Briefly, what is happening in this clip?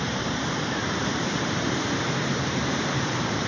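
Steady rush of ocean surf breaking on a sandy beach.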